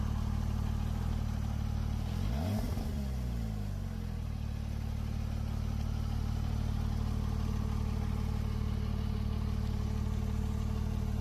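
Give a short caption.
2008 Porsche 911 Turbo's twin-turbocharged 3.6-litre flat-six running at a steady idle shortly after a cold start.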